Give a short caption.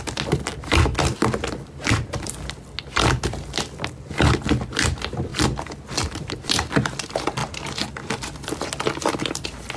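Slime being pressed, kneaded and squeezed by hand in a bowl: a dense run of sharp crackling pops and clicks.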